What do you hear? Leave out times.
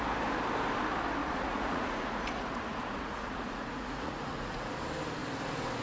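City road traffic: several cars passing one after another, the noise swelling and fading in turn.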